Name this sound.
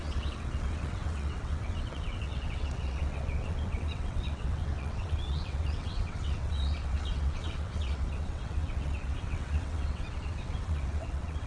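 bird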